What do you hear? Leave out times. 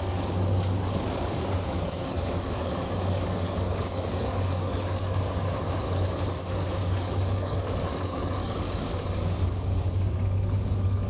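CNH sugarcane harvester at work, its engine and cutting gear running with a steady low hum and no letup.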